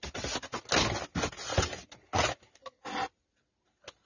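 Plastic packaging and a cardboard box being handled, rustling and scraping in uneven bursts, with one sharp knock about a second in; it stops after about three seconds.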